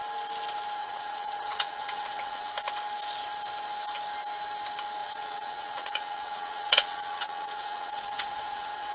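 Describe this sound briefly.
Ground beef simmering in broth and butter and bacon frying in skillets, a steady sizzling hiss with a thin steady whine underneath.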